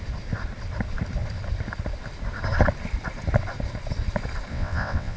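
Steady low rumble of a fast river and wind, with irregular clicks and knocks a few times a second. The loudest knock comes about halfway through.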